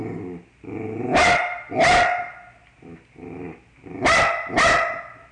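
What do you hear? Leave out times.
A dog barking.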